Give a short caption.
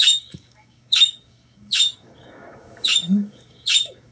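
Budgerigars calling.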